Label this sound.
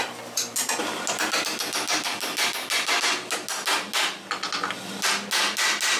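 cordless drill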